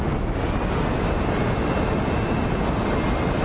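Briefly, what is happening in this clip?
Airflow rushing over the microphone of a Skywalker FPV plane's onboard camera in flight, with the thin, high whine of its electric motor and propeller wavering slightly in pitch through most of the stretch.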